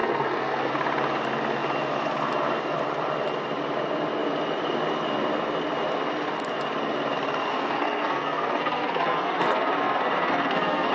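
PZL W-3 Sokół rescue helicopter flying low, its twin turboshaft engines and rotor making a steady, loud noise.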